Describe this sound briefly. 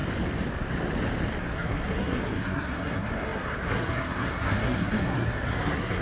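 Wind rushing over the onboard camera microphone of an EPP foam FPV plane in flight, a steady noisy rush.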